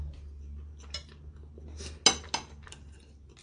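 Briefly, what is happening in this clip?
Cutlery clicking and clinking against a dish, with chewing, during a meal.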